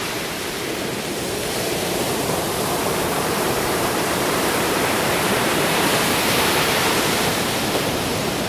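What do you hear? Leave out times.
Ocean surf breaking on a sandy beach: a steady wash of noise that swells and eases as the waves come in.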